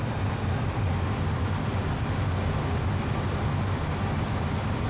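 Steady low hum and rushing air noise in an Airbus A320 full flight simulator cockpit, holding level with no rise or fall in pitch.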